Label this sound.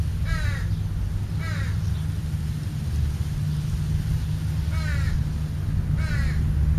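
crow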